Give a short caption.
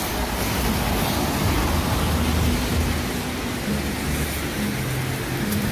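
Steady rain falling on wet city pavement, a continuous hiss.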